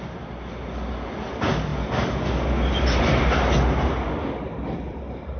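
WMB-10 rail draisine passing close by on a steel truss bridge: its wheels rumble on the rails with several sharp clacks over the rail joints. It swells to loudest about two and a half to three and a half seconds in, then fades as it moves away.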